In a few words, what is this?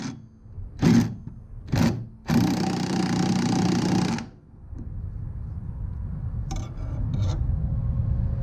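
impact wrench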